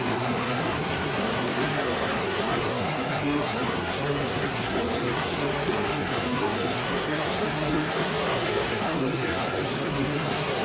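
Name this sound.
truck engine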